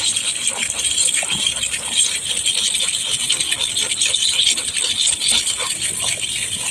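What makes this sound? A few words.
running water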